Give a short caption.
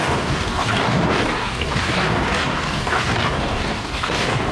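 Dragon boat crews paddling hard.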